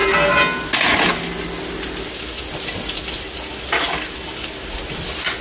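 Food sizzling in a frying pan, with a sharp clatter about half a second in and a few light clicks of a utensil against a plate.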